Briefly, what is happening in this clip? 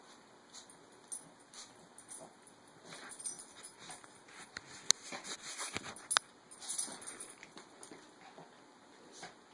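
Maltese dogs play-fighting, making short vocal noises in scattered bursts, with light clicks and scuffles in between.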